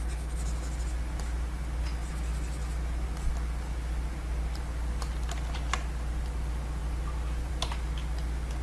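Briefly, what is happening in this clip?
Scattered light clicks and taps of a computer mouse and keyboard during desktop 3D-modelling work.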